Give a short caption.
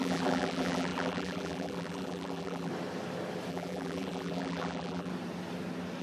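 Hovercraft running away over the water.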